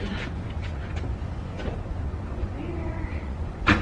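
A heavy spin bike tilted onto its front transport wheels and rolled across the studio floor, with a steady low rumble, a few clunks from the frame, and a sharp knock near the end as it is set down.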